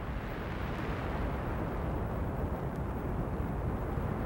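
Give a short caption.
Steady, low, rushing rumble of wind noise, slowly growing louder.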